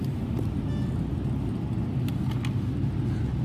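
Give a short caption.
Steady low rumble inside a jet airliner's cabin in flight, engine and airflow noise heard from a window seat as the plane climbs out after takeoff.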